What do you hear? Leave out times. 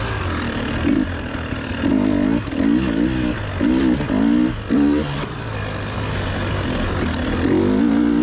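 KTM 300 XC-W single-cylinder two-stroke dirt bike engine under way, revving up in a string of short throttle bursts, dropping back to low revs between them.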